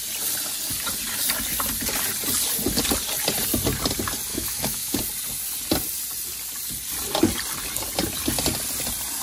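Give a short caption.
Tap water running into a stainless steel bowl of baby potatoes in a sink, while hands rub and slosh the potatoes. Frequent short knocks of the potatoes against each other and the bowl.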